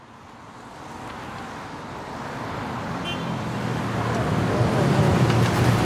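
City street traffic noise fading in steadily from quiet, with a low vehicle engine hum growing louder in the second half.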